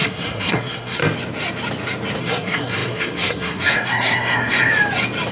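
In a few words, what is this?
hacksaw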